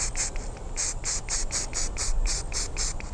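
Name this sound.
spray paint can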